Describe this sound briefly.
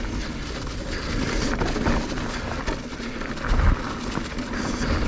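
Mountain bike riding fast down a dirt flow trail: tyres rolling over dirt and wind rushing on the microphone, with a few heavy thumps from landings and bumps.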